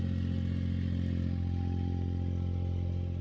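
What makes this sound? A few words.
mini skid steer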